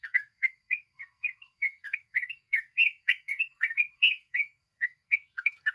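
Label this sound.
bulbul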